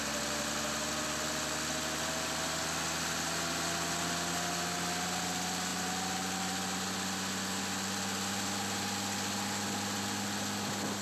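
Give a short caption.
Massey Ferguson 399 tractor's six-cylinder Perkins diesel running steadily under way, a deep, even engine note.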